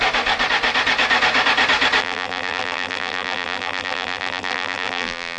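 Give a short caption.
A car's starter cranking the engine in three long tries with short pauses between them, a rapid even churning. The engine never catches: the car will not start.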